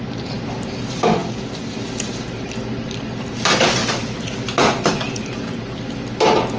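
Wire mesh basket of a T-fal electric deep fryer knocking and clanking against the fryer as it is lifted out of the oil, hooked and moved around: about five sharp metal knocks, the first about a second in and the rest in the second half, over a steady low background.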